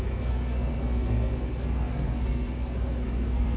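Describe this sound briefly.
Semi truck's diesel engine running steadily at low speed as the truck is backed into a dock, heard inside the cab as a low drone with a steady hum.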